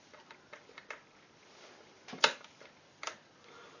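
Sharp metallic clicks from a Puch Z50 two-speed moped engine's gearbox as it is worked by hand to check the gears: a string of separate clicks, the loudest about two and a half seconds in. The gears engage as they should.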